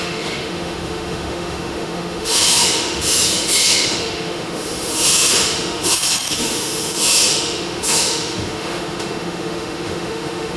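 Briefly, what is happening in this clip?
Automatic ribbon bow-making machine running: a steady motor hum under repeated short hisses of air from its pneumatic cylinders.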